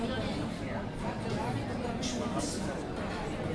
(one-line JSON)
{"date": "2011-07-11 21:11:00", "description": "Hlavni nadrazi, Prague, interior noises", "latitude": "50.08", "longitude": "14.43", "altitude": "210", "timezone": "Europe/Prague"}